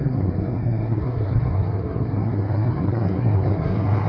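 Steady low rumble of vehicle engines in crawling, jammed traffic, heavy trucks and motorcycles idling and creeping at close range.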